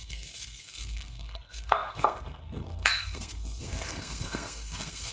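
Gram-flour dough being kneaded by a hand in a plastic glove in a glass bowl: the glove and the crumbly dough rustle and scrape against the glass. A few sharp knocks against the glass bowl come about one and a half and two and a half seconds in, the last ringing briefly.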